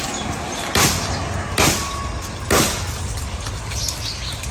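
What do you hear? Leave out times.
A machete chopping into the base of a small tree trunk.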